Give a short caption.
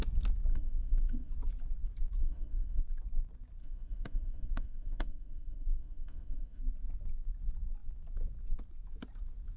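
Knife and small hatchet blows chopping and splitting small pieces of wood: about a dozen irregular sharp knocks over a steady low rumble.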